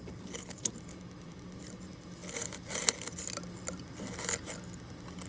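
Plastic alignment tool turning an IQ-balance trimmer potentiometer on a QCX Mini circuit board: light scraping with a few small clicks, over a steady low hum.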